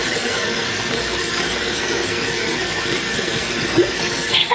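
Bathroom tap running with a steady rush of water, with a few short knocks near the end.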